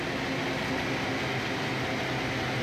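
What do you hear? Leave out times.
Steady, loud industrial machine noise with a constant hum: an explosion-proof industrial vacuum drawing carbon black dust through a dust extraction swing arm, mixed with other plant machinery.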